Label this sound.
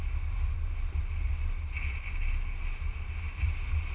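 wind noise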